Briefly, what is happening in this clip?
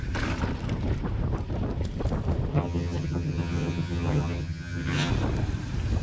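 Mountain bike rolling along a dirt singletrack: steady wind buffeting the microphone over a low rumble of tyres and frame, with scattered knocks and rattles as the bike goes over bumps.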